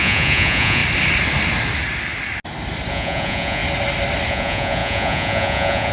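Taiwan High Speed Rail 700T electric trainset passing at high speed: a steady rushing roar of air and wheels with a bright hiss. The sound cuts out for an instant about two and a half seconds in, then returns lower and a little quieter, easing off toward the end.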